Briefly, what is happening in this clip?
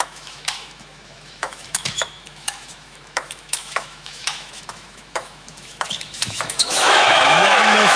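Table tennis rallies.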